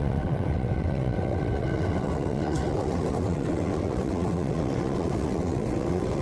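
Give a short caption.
Electric commuter train passing close by at speed: a steady loud rumble of wheels on rail with a clickety-clack of wheels over the rail joints.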